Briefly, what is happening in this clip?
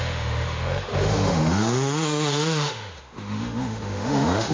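Hard enduro dirt bikes climbing a steep, muddy wooded slope. Their engines rev hard and drop off again and again as the riders work the throttle for grip, with the pitch rising and falling all through. Several bikes pass in turn.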